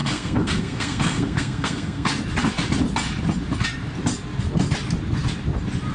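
Passenger train running along the track, heard from aboard the carriage: a steady low rumble with an irregular clatter of wheels over the rails, and one sharper knock a little past halfway.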